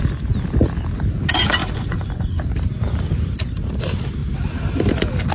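Open wood fire of dry branches burning, with scattered sharp crackles and pops (a cluster about one and a half seconds in, a few more near the end) over a steady low rumble.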